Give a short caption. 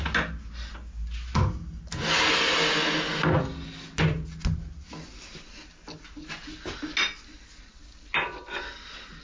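Steel tube and metal lathe parts being handled at a lathe chuck while setting up to press on a tight-fitting part.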